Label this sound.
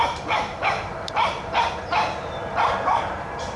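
dog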